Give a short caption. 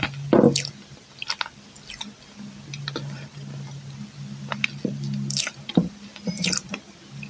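A person chewing soft dessert close to a clip-on microphone: a run of short, wet mouth clicks and squelches.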